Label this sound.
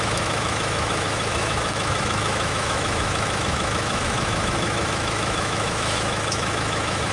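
car engine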